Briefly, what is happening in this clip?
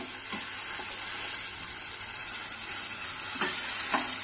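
Onion, tomato and green chilli masala sizzling in oil in a stainless-steel kadhai on low flame, with a steady frying hiss. A metal spatula stirs it, scraping and clicking against the pan now and then.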